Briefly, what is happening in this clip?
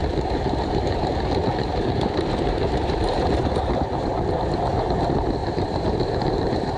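Steady rumble and rattle of LEGO train wagons rolling over plastic track, heard from a camera riding on the last wagon.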